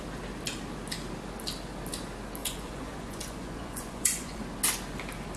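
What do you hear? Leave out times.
Close-up mouth sounds of someone eating noodle soup.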